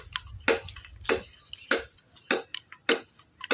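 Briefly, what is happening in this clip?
Hands working fishing bait in a steel bowl.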